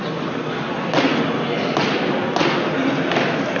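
Four dull thuds, unevenly spaced, each followed by the echo of a large indoor hall, over a steady room hum.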